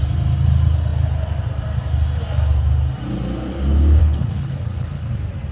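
A low, uneven rumble that swells and fades, loudest about three and a half seconds in.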